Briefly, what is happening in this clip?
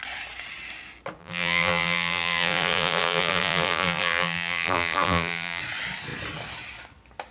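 Plastic parts of a take-apart toy plane being handled and fitted together: scattered clicks and knocks.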